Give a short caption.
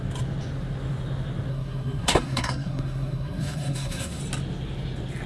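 Stainless steel camp mugs and a steel pot being handled on a metal camp table.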